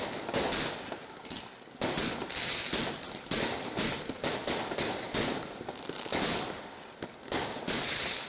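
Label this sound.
fireworks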